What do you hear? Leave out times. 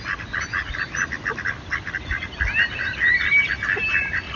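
Mallard ducks calling in a long run of quick quacks.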